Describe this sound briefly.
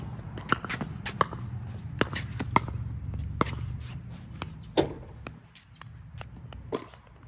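A pickleball rally: sharp, hollow pops of paddles striking the plastic ball and the ball bouncing on the hard court.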